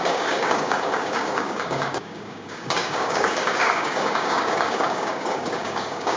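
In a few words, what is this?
applause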